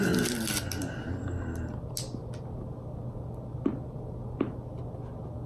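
A person eating a small chalky wrapped candy: a few faint, sharp, separate clicks and crinkles over a steady low hum.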